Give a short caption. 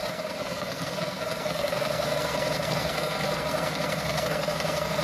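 Brother Pacesetter Super Deluxe electric sewing machine running steadily at speed, motor whirring and needle mechanism clattering as it sews a decorative stitch through denim.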